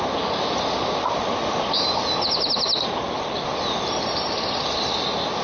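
Bald eagle calling: a high, piping chatter that breaks into a quick run of about six clipped notes about one and a half seconds in, then a fainter high call a second later, over a steady background hiss.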